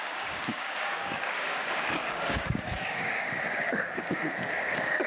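Congregation applauding, with voices calling out over it. The applause cuts off sharply near the end.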